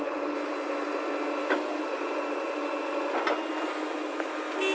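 JCB 3DX backhoe loader's diesel engine and hydraulics running with a steady hum as the backhoe arm dumps soil and swings back. A few faint sharp knocks sound about every second and a half.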